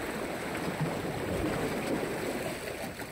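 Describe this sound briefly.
Black Sea waves washing onto the shore.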